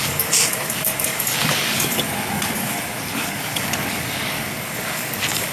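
A dog whining faintly in short, thin calls, with a few soft clicks over a quiet outdoor background.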